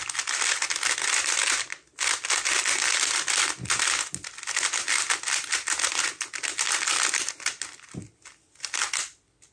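A GAN 3x3 speedcube being solved fast: a rapid, continuous clatter of layer turns with a short pause about one and a half seconds in. The turns thin out to a few last ones and stop shortly before the end.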